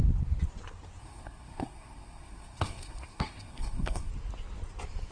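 Basketball bouncing on an asphalt court: three sharp bounces a little over half a second apart, starting about two and a half seconds in, with a fainter one a second before.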